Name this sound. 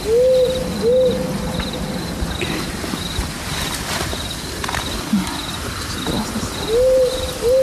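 owl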